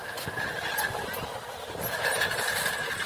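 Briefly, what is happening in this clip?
Diesel engines of a small bulldozer and a dump truck running.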